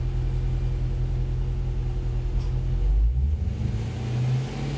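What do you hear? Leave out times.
Car engine idling.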